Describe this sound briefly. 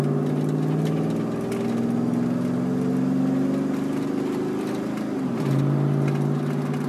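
Chevrolet Silverado pickup's exhaust through hollowed-out glass-pack mufflers, heard inside the cab as the truck pulls away and accelerates.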